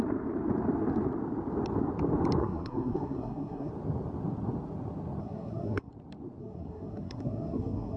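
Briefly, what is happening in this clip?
Steady rain and wind in a weak thunderstorm.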